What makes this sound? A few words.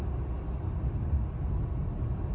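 car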